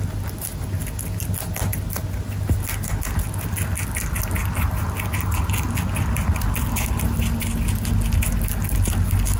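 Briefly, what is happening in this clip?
A rabbit chewing a leafy green: a fast, uneven run of faint crunching clicks.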